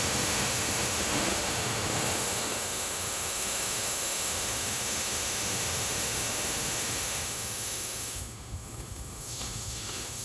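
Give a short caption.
Garden hose spraying water onto a hot aluminium anthill casting, a steady rushing hiss of spray and steam.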